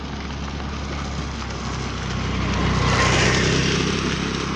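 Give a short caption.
A large flock of waterbirds taking off from the water.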